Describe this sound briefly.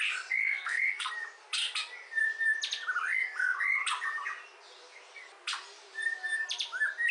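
White-rumped shama (Sumatran murai batu) singing: loud phrases of rapid repeated notes and fast trills mixed with sharp high notes, broken by short pauses.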